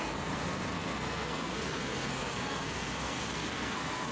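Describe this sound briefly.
Town street traffic on wet roads: buses and cars passing and pulling away, with engine noise and a steady hiss of tyres on the wet surface.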